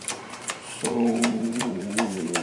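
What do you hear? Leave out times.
Sleeved trading cards being handled and set down on a playmat.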